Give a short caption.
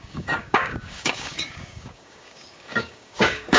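Clanks and knocks from a steel-rimmed wheel and tyre being handled and moved around on gravel, after it has come off the log arch.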